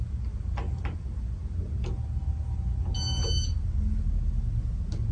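Casablanca Nouvelle ceiling fan with an XLP2100 motor running: a steady low hum with a few faint ticks, and one short high beep a little past the middle.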